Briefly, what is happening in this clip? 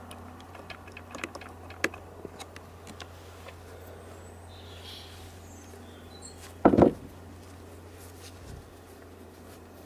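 Scattered metallic clinks and taps of tools and parts as a chainsaw's clutch is screwed back on.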